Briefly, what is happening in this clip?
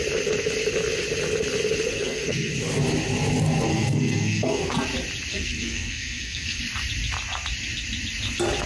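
A steady chorus of night insects such as crickets, with a few light clicks and knocks scattered through it.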